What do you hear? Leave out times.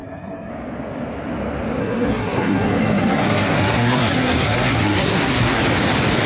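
Shinkansen bullet train (the coupled Yamabiko/Tsubasa) passing a station platform at speed.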